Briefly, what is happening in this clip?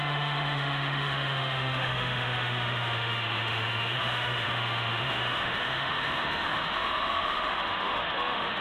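Motorcycle engine heard from on board, its pitch climbing as the rider accelerates out of bends and sinking slowly as he eases off into the next, several times over. A steady rush of wind runs beneath it.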